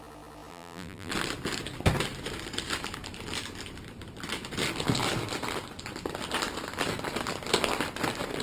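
Small clear plastic bags crinkling and rustling in irregular bursts, with a few sharper crackles, as they are handled and opened to take out a plastic camera mount. A faint steady hum plays before the crinkling starts, a little under a second in.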